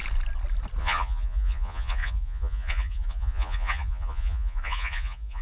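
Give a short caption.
A border collie swimming, heard from a GoPro mounted on its back at water level: irregular splashes and sloshing of lake water over a steady low rumble.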